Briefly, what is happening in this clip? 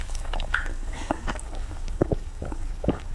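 Close-miked gulping and swallowing of cola from a glass.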